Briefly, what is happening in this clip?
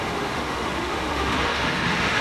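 Hitachi excavator's diesel engine running over the wash of breaking surf.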